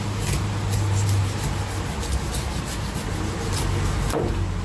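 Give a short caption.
A cleaver shaving the rough skin off a whole pineapple.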